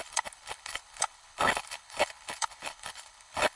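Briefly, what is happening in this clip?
Computer mouse clicking.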